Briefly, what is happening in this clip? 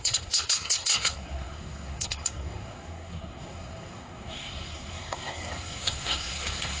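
Loose steel nuts clinking as the oversized nut and spacer are spun off a newly seated wheel stud by hand.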